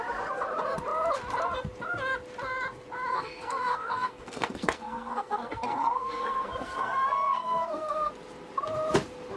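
Several hens clucking with many short, overlapping calls as they feed on bread, with scattered sharp taps among them.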